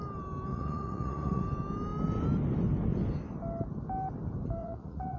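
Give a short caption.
Paragliding variometer sounding over heavy wind noise on the microphone.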